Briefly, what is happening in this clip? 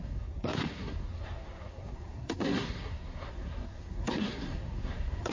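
A 149-shot, 20–25 mm consumer firework cake firing, heard from about 100 metres.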